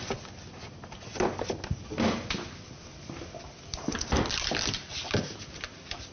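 Scattered knocks and clicks of items being handled in a kitchen, the loudest a single thump a little over one and a half seconds in, with a quicker run of light clicks in the second half.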